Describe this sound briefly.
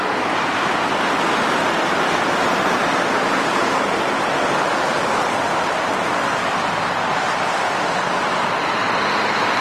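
Steady road traffic: lorries and cars driving round a motorway junction roundabout, with diesel truck engines running and tyre noise.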